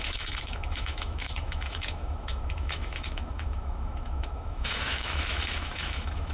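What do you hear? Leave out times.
Clear plastic wrapping crinkling and crackling in irregular bursts as packaged folded clothing is handled.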